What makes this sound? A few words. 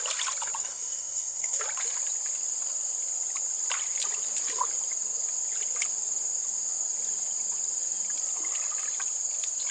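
water splashing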